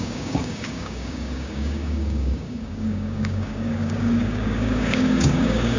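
A low motor rumble of several steady tones that shift in pitch and grow a little louder towards the end, with a few light clicks.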